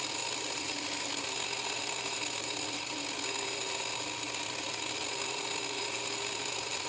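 Electric motor of a home-built cork lathe running steadily, with coarse sandpaper held against the spinning cork rod handle.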